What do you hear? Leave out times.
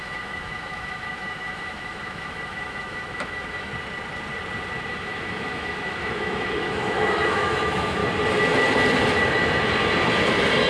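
Level-crossing bells ring steadily at a closed Dutch AHOB crossing while an NS SGMm Sprinter electric train passes.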